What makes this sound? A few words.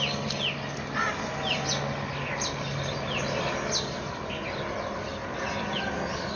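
crow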